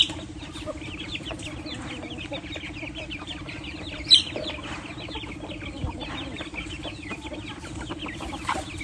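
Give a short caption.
Free-ranging chickens feeding: hens clucking and chicks peeping in short high chirps.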